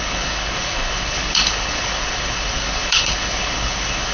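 Two faint computer mouse clicks, about a second and a half apart, over low hiss.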